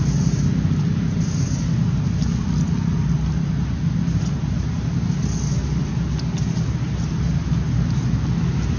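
A steady low engine hum with a constant high-pitched whine above it and a few brief high chirps.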